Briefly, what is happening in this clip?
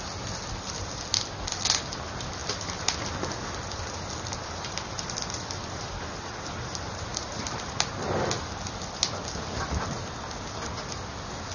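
Steady hissing ambience full of small crackles and ticks.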